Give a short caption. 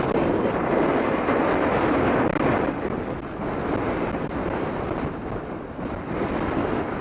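Wind buffeting the microphone while riding fast down a groomed ski slope, over the hiss and scrape of a snowboard sliding on packed snow.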